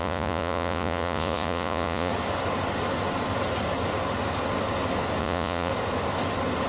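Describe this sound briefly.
Electric tower fan running steadily: an even whir with a low hum and a faint steady whine.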